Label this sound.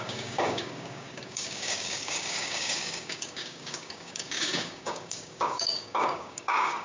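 spoon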